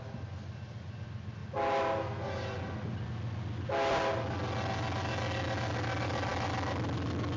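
Diesel locomotive air horn sounding a chord of several notes in separate blasts, about one and a half seconds in and again about three and a half seconds in, over the steady low rumble of a freight train.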